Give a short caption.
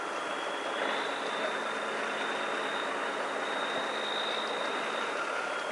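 Steady engine drone from the small dock boat towing the ship, with a thin high whine that shifts slightly in pitch a couple of times.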